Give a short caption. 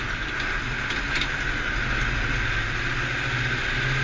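Zetor Forterra 115 tractor's four-cylinder diesel engine running steadily while driving, heard from inside the cab, with a steady high whine and scattered rattles and knocks from the cab.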